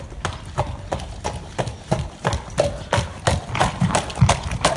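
A racehorse trotting, its hooves clip-clopping in an even rhythm of about four strikes a second, growing louder as it comes closer.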